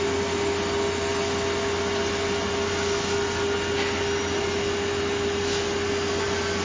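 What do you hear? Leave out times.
Hartford CNC machining center running with its spindle cutting into a workpiece: a steady whine over a low hum and a hiss of machine noise.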